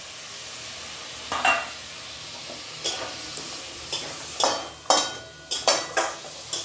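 Metal spatula stirring and scraping potato and capsicum in masala around a metal kadai on a gas flame, with a steady sizzle of frying underneath. The scrapes begin about one and a half seconds in and come quicker in the second half, a few with a brief metallic ring.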